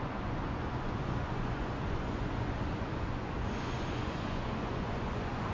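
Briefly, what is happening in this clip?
City street traffic: a steady wash of passing cars.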